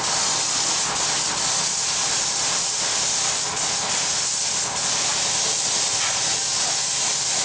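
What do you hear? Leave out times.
Compressed-air spray gun with a siphon-feed cup hissing steadily as it sprays paint onto steel chassis parts.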